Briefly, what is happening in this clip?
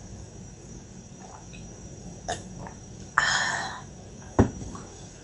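A glass of apple juice handled and set down on a wooden board.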